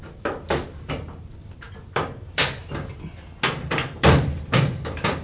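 Irregular clicks and knocks from hands working inside a sheet-metal fluorescent light fixture, handling its wiring, with the loudest knocks about halfway through.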